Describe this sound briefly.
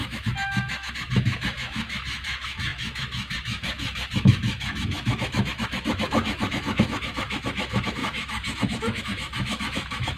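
Red wax crayon scribbled hard back and forth on paper, a fast run of scratchy rubbing strokes with a couple of brief pauses.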